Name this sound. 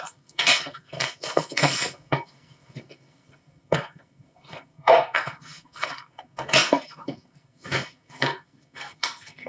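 card box handling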